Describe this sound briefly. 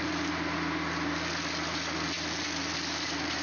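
A TYM tractor's diesel engine running steadily under load, driving a Hardee Brush Tiger hydraulic rotary cutter that is chewing through brush and small limbs with a constant splintering of wood.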